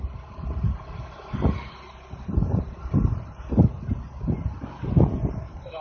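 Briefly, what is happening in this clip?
Wind buffeting the microphone in irregular low gusts while riding along a road on an electric bicycle.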